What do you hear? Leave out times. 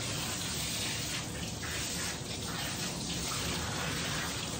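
Water running steadily in a grooming tub as a dog is washed.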